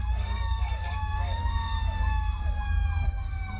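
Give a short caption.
Fire rescue truck running with its sirens on. One siren's tone holds steady.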